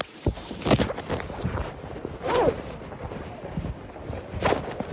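Handling noise from a phone with its camera covered: irregular rustling and knocks with footsteps, and a short pitched sound about two and a half seconds in.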